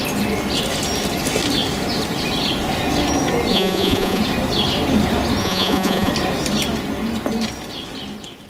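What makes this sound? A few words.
birds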